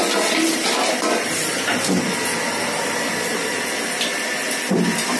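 Wooden spoon stirring and scraping nuts and spices in ghee and sugar syrup in an aluminium pot, with a few knocks against the pot, the loudest near the end.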